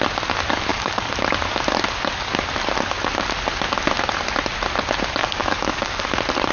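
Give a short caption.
Steady rain falling, heard as a dense, even stream of small drop ticks.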